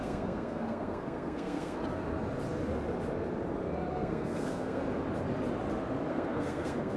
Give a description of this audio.
opening of an art exhibition, walk through huge open empty space with few wall barriers